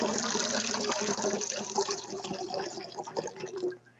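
Water poured from a cut-glass pitcher into the small metal bowl of a baptismal font, a steady splashing that thins to a broken trickle and stops near the end.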